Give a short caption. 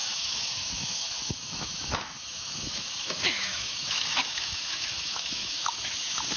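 A steady hiss with scattered clicks and knocks throughout.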